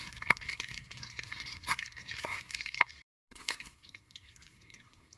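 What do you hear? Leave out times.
Cleaver chopping spring onions and chillies on a wooden chopping board.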